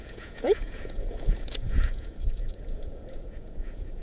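Irregular low rumbling and knocking from handling and wind on a body-worn camera's microphone as a rope jumper hangs and moves in his harness, with a short vocal sound about half a second in and a sharp click near the two-second mark.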